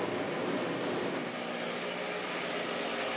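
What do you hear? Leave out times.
Gas-powered cut-off saw's small two-stroke engine running steadily.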